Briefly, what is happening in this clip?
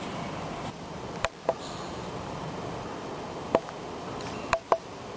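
Steady background hiss with several sharp clicks, most of them in close pairs.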